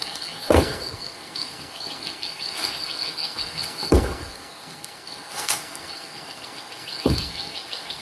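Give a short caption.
Stones and logs being set down and knocked into place by hand.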